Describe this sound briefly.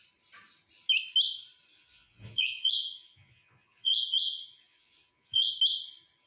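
Caged quail calling.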